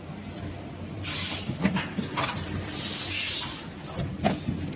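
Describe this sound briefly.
Automatic bowl vacuum-sealing machine running.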